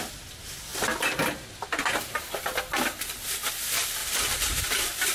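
Empty drink bottles and cans clinking and knocking against each other as they are gathered by hand into a plastic bag: a quick, irregular run of clinks, several ringing briefly.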